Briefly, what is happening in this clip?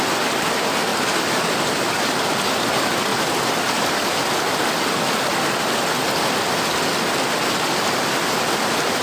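River water flowing steadily, a constant, even rush of water with no change in level.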